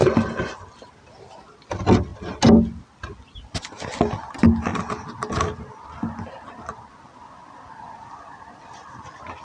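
Handling noise from a camera being gripped and moved by hand: irregular knocks, bumps and rubbing, the loudest bump about two and a half seconds in, settling into a faint steady hum for the last few seconds.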